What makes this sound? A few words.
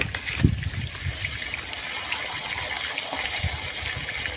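garden hose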